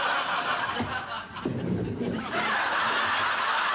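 Sitcom studio audience laughing, the laughter easing briefly about halfway through and then swelling again.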